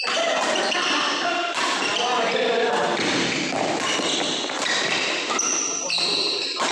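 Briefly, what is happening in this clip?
Badminton rally.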